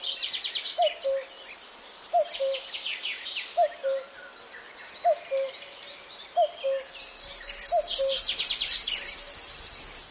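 A steady, high-pitched stridulation hiss from a Southern Barbed-wire Bush-cricket (Onconotus servillei) starts abruptly about six and a half seconds in. Throughout, a bird repeats a low two-note call about every second and a half, the first note higher and falling and the second lower and shorter, with faint high chirps above it.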